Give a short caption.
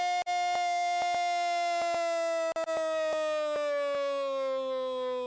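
A sports commentator's goal cry: a shout that drops in pitch.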